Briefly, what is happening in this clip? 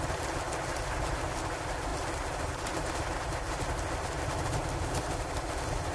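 Wood fire crackling with many small, quick pops, over a steady hiss of wind from a snowstorm.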